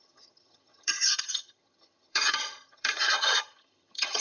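Metal spoon and fork scraping across a plate as food is gathered up, in four short, loud scrapes about a second apart.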